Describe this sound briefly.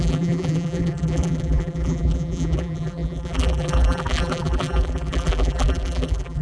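E-bike on the move: wind rumbling on the microphone.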